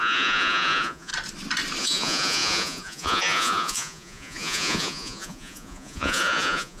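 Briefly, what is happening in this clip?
Hand ratchet wrench being worked back and forth on engine bolts.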